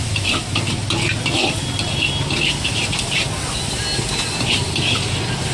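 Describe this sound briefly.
Chowmein noodles being stir-fried in a large hammered metal wok: a metal spatula scrapes and clanks against the pan in quick, irregular strokes over a steady sizzle.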